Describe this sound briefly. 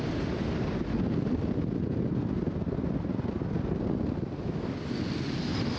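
Wind buffeting the microphone: a loud, gusty low rumble.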